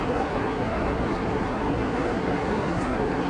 This recording starts at platform 18, where the international trains use to leave, but not half past three. Voices passes by, another beggar is asking for money, different voices are audible in different languages.